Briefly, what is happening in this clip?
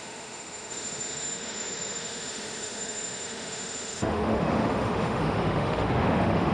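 VC-25A (Boeing 747) jet engines whining with a steady high tone.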